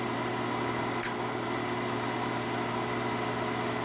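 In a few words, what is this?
film projector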